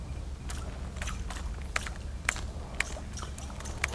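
Irregular sharp clicks and ticks as a topwater lure is twitched and retrieved on a baitcasting rod and reel, over a steady low rumble.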